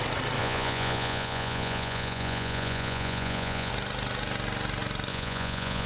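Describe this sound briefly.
1989 Toro 824 snowblower's Tecumseh HM80 single-cylinder engine running under load while throwing snow, its pitch shifting as the load changes. It is running with the choke left fully on by accident.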